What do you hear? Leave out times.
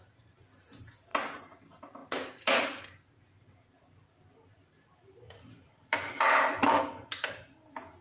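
Sharp plastic clicks and snaps as a small tester screwdriver pries apart the glued plastic body of an LED T-bulb along its seam, breaking the glue.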